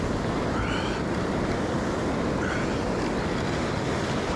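Surf washing in over the shallows in a steady rush of water, with wind buffeting the microphone.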